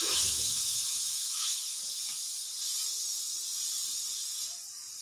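Shredded cabbage and capsicum sizzling in hot oil in a wide aluminium wok while being stir-fried with a spatula, a steady hiss that eases slightly near the end.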